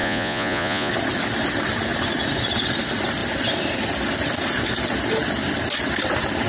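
Dry branches rustling and twigs cracking as they are pulled and broken off by hand, with a couple of sharper snaps about five and a half seconds in, over a faint steady background hiss.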